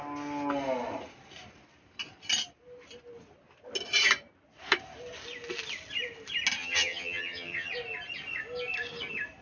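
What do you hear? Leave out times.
A metal spatula scrapes and knocks against an iron tawa a few times.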